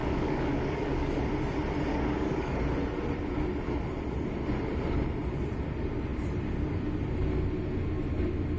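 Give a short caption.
MTR Island Line M-Train running, heard from inside the car by the doors: a loud, steady rumble of wheels and running gear, with a faint held tone that wavers slightly.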